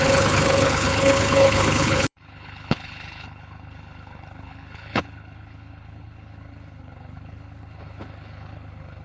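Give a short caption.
Diesel tractor engine running steadily while pulling a cultivator through a cotton field, loud and close as heard from the driver's seat.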